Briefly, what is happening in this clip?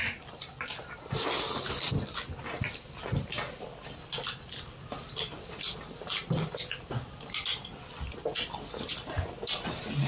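People eating rice and curry with their hands: chewing and lip smacks mixed with fingers working rice on steel plates.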